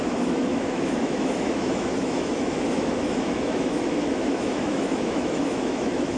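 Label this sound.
freight train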